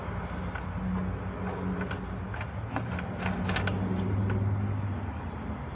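Light clicks and scrapes of an aluminum oil filler cap being twisted onto an engine's oil filler neck by hand, over a steady low hum.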